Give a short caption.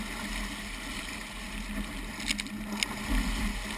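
Water rushing and splashing along the hull of a small Sabot sailing dinghy under way in choppy water, steady throughout.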